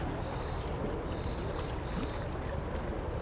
Franziska-Retzinger-Promenade, Wiesbaden, Deutschland - Plätschern des Rheins am Ufer
Plätschern des Rheins am Ufer in der nähe der Mainmündung. Fluglärm. Vogelstimmen.
11 May 2019, 14:22